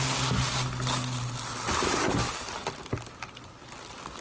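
Plastic shopping bag crinkling and rustling as a cardboard gingerbread house kit box is pulled out of it and handled. The rustle is loudest in the first couple of seconds, with a few light knocks from the box later, then dies down.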